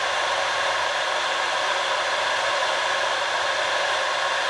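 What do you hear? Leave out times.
Handheld electric drill running steadily at speed, spinning a short aluminum arrow-shaft tube in its chuck while a mill bastard file rasps against the turning end to square it off.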